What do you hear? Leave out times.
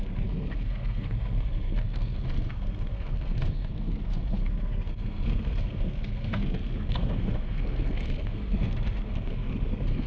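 Wind buffeting the microphone of a handlebar-mounted action camera as a bicycle rolls along a gravel trail, a steady low rumble. Tyres crunch over the gravel, with frequent small ticks and rattles from the bike.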